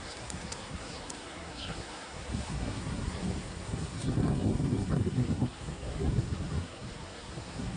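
Wind rumbling on the microphone, uneven and swelling about halfway through, with faint rustling.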